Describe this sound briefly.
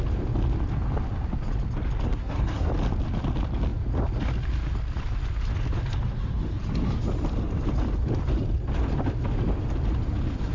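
Wind rushing over the microphone of a handlebar-mounted camera as a mountain bike rides fast down a dirt singletrack, with the tyres and bike knocking and rattling over bumps now and then.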